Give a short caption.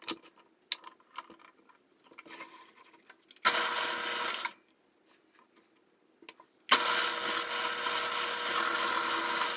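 Drill press running with a steady motor tone, boring 7/16-inch holes in an oak board.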